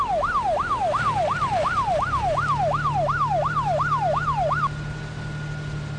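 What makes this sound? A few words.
police siren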